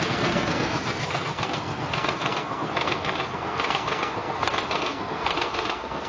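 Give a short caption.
Diesel locomotive-hauled passenger express passing at speed.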